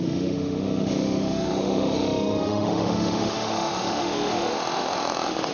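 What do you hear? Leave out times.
Riding lawn mower's V-twin engine running hard and revving up and down as the mower is driven.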